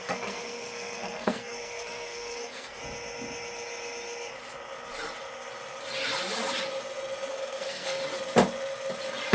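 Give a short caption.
Ridgid K-50 sectional drain machine running, its spinning cable fed by hand down a floor drain. The cable knocks and clanks irregularly in the pipe as it clears tree roots from the clay sewer line.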